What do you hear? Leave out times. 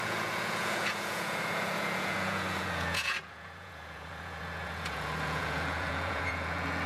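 Ford 8830 tractor's six-cylinder turbo diesel engine running steadily under load, pulling a disk through sod.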